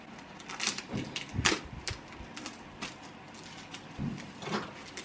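Handling noises around a new microwave oven: a few knocks and clicks with some rustling of its wrapping, in two clusters, about a second in and again about four seconds in.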